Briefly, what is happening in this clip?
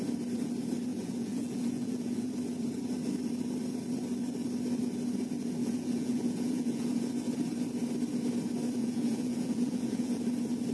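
Cabin drone of an ATR 72's turboprop engine and six-blade propeller on the descent to landing, a loud, steady low hum.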